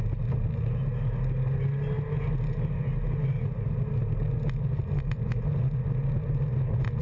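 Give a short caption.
Car driving on a gravel road, heard from inside the cabin: engine drone and tyre rumble, with many small stone clicks against the underbody.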